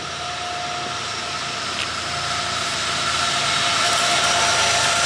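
BNSF GE diesel locomotives leading a fast intermodal train as it approaches. The engine rumble and rail noise grow steadily louder, with a steady high whine over them.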